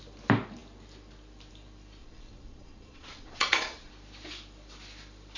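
Kitchen pans and utensils knocking and clinking: one sharp knock about half a second in, then a short clatter of lighter clinks around three and a half seconds.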